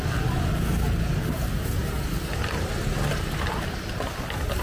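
Busy street ambience: a steady low rumble with faint distant voices and a few scattered clicks.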